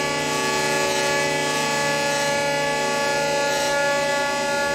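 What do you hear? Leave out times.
Hurdy-gurdy played as a noisy drone: the wheel grinds against the strings, holding several steady tones under a rasping, scraping hiss.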